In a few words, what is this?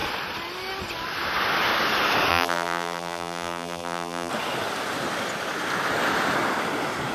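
surf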